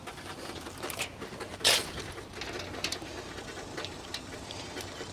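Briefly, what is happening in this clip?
Irregular crinkles, clicks and snaps from a roll of tape being unrolled, torn and pressed onto foam pipe insulation.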